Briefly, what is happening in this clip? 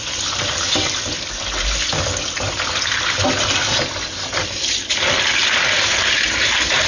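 Kitchen tap running into a plastic colander of beans in a sink while a hand stirs and rinses the beans under the stream.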